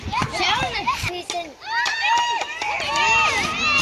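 Children's voices shouting and chattering, high-pitched, with a few sharp clicks in between.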